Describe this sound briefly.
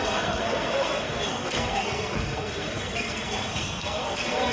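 A basketball bouncing on a hardwood gym floor during a game, with voices in the background.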